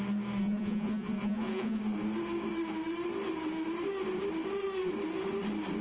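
Shoegaze band's distorted electric guitars playing live, holding a loud, steady droning note with a higher note wavering up and down above it through the middle.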